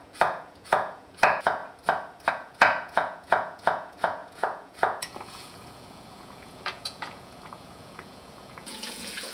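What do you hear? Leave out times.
Kitchen work.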